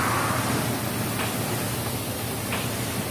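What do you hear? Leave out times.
Pressure-washer spray hissing steadily as water is blasted onto a semi truck's cab.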